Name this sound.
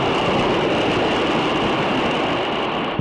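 stream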